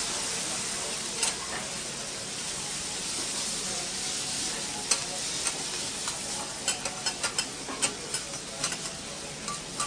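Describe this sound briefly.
Noodles and cabbage sizzling on a flat steel teppan griddle while being stir-fried, with metal spatulas clacking and scraping on the plate.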